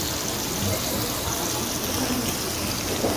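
Slices of frozen pork belly sizzling steadily on a hot tabletop griddle, a constant frying hiss, with a couple of faint small clicks near the end.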